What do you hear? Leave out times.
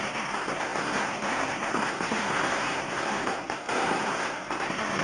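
Many firecrackers going off at once in a dense, unbroken rattle of rapid bangs.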